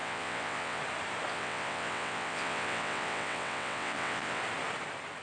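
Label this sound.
river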